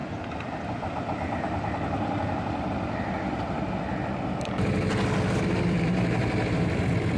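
An engine running steadily with a fast, even throb, louder from about four and a half seconds in.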